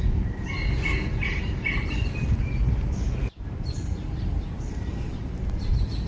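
Small birds chirping in short, scattered calls over a steady low outdoor rumble, with a brief dropout about halfway through.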